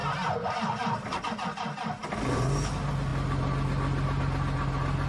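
Farm tractor's diesel engine being cranked by its starter, catching about two seconds in and settling into a steady idle.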